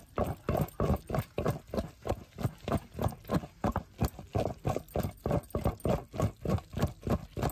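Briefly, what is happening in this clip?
Wooden pestle pounding tomato-peanut-green chilli chutney in a stone mortar: steady, regular thuds of wood on wet paste and stone.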